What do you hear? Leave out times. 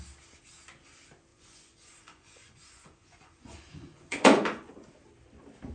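Rummaging through a wooden cupboard: things shifted and rustling, with small clicks and knocks.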